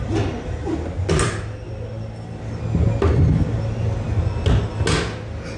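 Hard plastic clicks and knocks as a 3D-printed eye piece is handled and fitted onto a helmet: four separate clicks, the sharpest about four and a half seconds in.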